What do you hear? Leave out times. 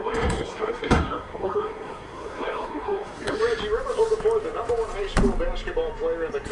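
A wrapped cardboard trading-card box being handled: a few soft knocks as it is picked up and set down.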